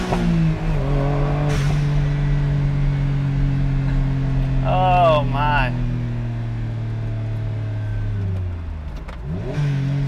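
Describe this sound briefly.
A kei car's small 660 cc three-cylinder engine pulling hard, its pitch climbing and dropping at each gear change.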